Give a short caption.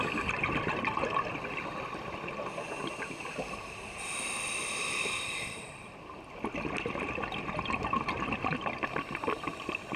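Scuba diver breathing through a regulator underwater. Each breath is a short hissing draw on the inhale.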